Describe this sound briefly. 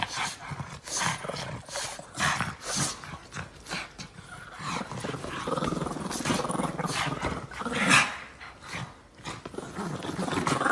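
Two pugs play-fighting, growling at each other in a rapid, irregular stream of rough noises.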